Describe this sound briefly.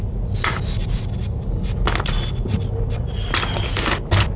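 Light clicks and knocks of rolls of washi tape being set down in a fabric pencil pouch against plastic pens and markers.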